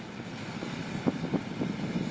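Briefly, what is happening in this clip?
Manure lagoon agitation boat running steadily, its engine keeping up a constant hum over the rush of the slurry it is churning.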